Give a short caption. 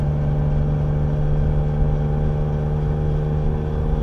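Yamaha Niken GT's three-cylinder engine running at a steady cruising speed on the motorway, with wind and road noise.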